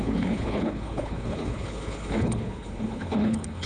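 Dump truck engine running while its raised tipper bed unloads soil, the dirt sliding and thudding out onto the ground. A short ringing tone sounds near the end.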